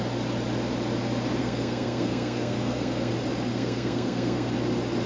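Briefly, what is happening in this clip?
Steady mechanical hum with an even hiss from a running reef aquarium's pump and water circulation.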